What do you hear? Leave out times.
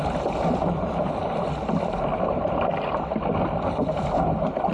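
Sea water rushing and splashing along the hull of a Stealth 475 fishing ski as it is paddled downwind through waves.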